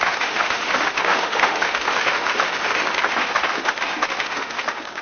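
A small audience applauding with many hands clapping steadily. The applause dies down and then cuts off sharply near the end.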